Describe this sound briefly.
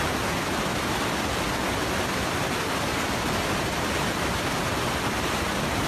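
Steady, even static hiss at all pitches, with a perfectly flat level. It starts and stops abruptly.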